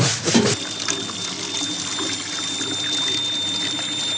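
Water lapping and trickling against the side of a small boat, a steady wash.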